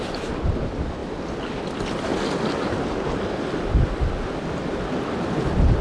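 Sea surf washing against a rocky shore, a steady rushing noise, with gusts of wind buffeting the microphone, strongest about four and six seconds in.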